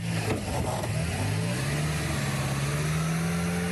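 A vehicle engine pulling under load on a snowy road, its pitch climbing steadily over a few seconds, as a stuck work van is towed free with a tow strap.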